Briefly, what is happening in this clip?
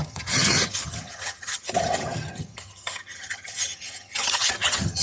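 Baseball cards handled by hand: cardboard cards sliding and scraping against each other as they come off the stack, in short scrapes with small clicks.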